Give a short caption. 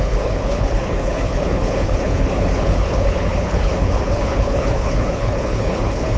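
Passenger train pulling out of a station, heard from an open coach doorway.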